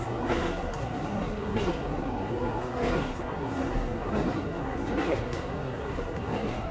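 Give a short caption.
A KiHa 150 diesel railcar under way, heard from inside the car: the diesel engine running steadily under the rumble of wheels on rail.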